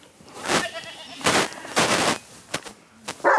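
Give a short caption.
Caucasian Shepherd Dog guard-barking on a chain.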